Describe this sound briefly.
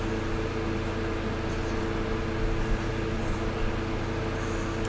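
Steady mechanical hum with a few constant low tones over a faint hiss, like a fan or air conditioner running.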